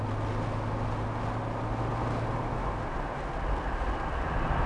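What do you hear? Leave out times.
Car driving on a highway, heard from inside the cabin.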